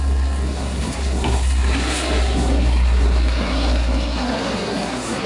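Road traffic on a city street: cars passing on the road beside the sidewalk, with a heavy low rumble that swells about one and a half seconds in and eases toward the end.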